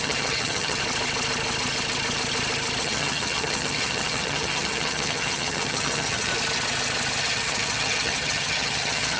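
2013 Ford Ranger T6's diesel engine idling steadily with a rough idle, which the mechanic takes for a misfire.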